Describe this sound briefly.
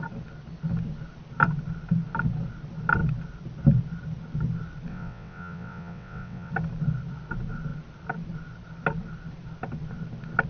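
Walking footsteps and the jolting of a shoulder-carried canoe and its gear.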